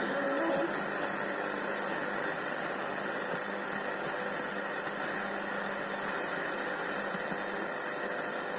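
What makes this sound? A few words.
radio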